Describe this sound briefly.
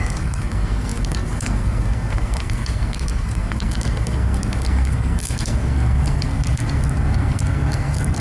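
Glue stick rubbed over a paper cutout and the paper handled, with scattered light clicks and taps, over a low steady background hum.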